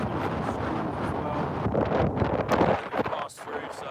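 Strong wind buffeting the microphone: a loud, rough, steady rush that eases about two and a half seconds in.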